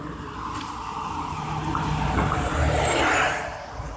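A car passing on the street beside the sidewalk: its tyre and engine noise grows steadily, is loudest a little after three seconds in, then quickly fades.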